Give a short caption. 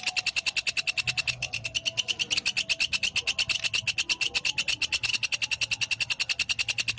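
Walang kecek, a katydid, singing: a loud, steady, very rapid train of high, sharp ticking chirps that does not pause.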